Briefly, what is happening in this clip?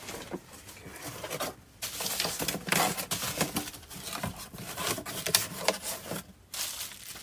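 Small cardboard shipping boxes being handled and tipped about with packing material.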